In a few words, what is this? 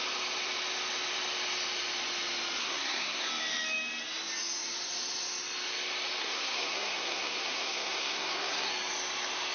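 table saw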